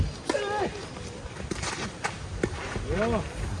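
Tennis ball struck by a racket on the serve, a sharp pop about half a second in. A few lighter pops follow as the return and rally are played, with brief voices in between.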